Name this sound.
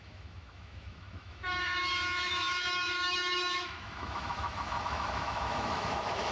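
train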